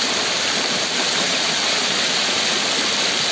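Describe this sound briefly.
Rows of water jets in a basin fountain splashing into the pool.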